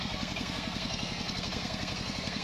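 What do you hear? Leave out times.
Large homemade table circular saw running on its engine drive.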